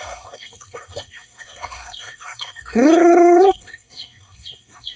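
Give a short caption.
Flock of native chickens clucking and peeping in short scattered calls.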